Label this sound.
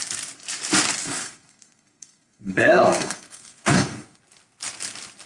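plastic bag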